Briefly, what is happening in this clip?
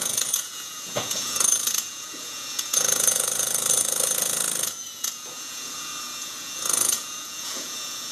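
Handheld electric demolition hammer (jackhammer) chiselling into a concrete wall.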